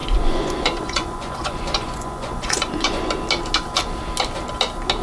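White plastic spoon stirring broth in a glass measuring cup, tapping lightly and irregularly against the glass, about two to three faint clicks a second.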